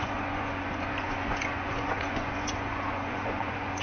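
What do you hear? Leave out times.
A man eating rice by hand from a steel plate: chewing and fingers gathering rice on the metal, with a few short sharp clicks, over a steady low hum.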